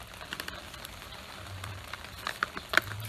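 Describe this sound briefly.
Foil-lined freeze-dried meal pouch being handled and opened, giving short irregular crinkles with a few sharper crackles.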